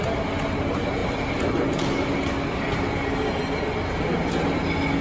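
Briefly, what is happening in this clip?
Steady mechanical workshop noise: a continuous rumble with a thin high whine and occasional sharp metallic clicks.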